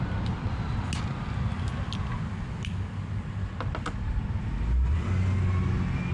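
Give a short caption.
Low, steady mechanical rumble, with a few sharp clicks scattered through it.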